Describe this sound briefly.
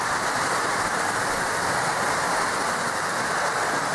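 Lionel O-gauge model trains running on three-rail track: a steady rolling rush of wheels and motors.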